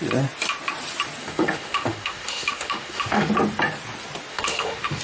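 A wooden loom being worked, a run of sharp, irregular clicks and knocks of wood on wood from the beater and heddles.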